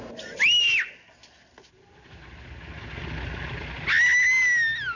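A person screaming twice in a film clip of a fall from a church tower: a short high cry, then a longer one a few seconds later whose pitch slides down at its end. A rising hiss fills the gap between them.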